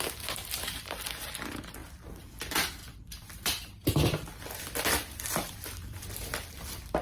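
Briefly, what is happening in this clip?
Packaging crinkling and rustling as a sealed cardboard box is torn open and its wrapped contents are handled, in short irregular strokes.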